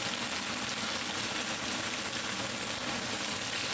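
Chanterelle mushrooms and onion sizzling steadily in oil in a frying pan as they are stirred with a plastic spatula.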